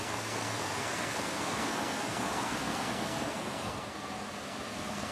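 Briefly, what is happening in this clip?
Mercedes-AMG GT's twin-turbo V8 running low and steady as the car rolls slowly past in city traffic, under a loud, even wash of street noise.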